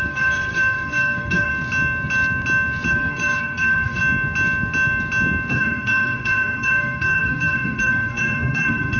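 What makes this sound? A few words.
crossing bell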